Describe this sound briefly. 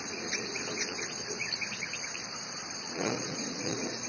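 Steady, faint, high-pitched chorus of insects that goes on without a break, with faint short chirps here and there.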